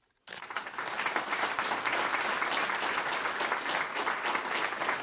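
Room of people applauding, starting suddenly about half a second in and going on steadily.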